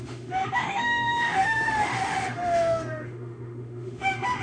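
A rooster crowing: one long crow that drops in pitch at its close, then the start of a second, shorter call near the end.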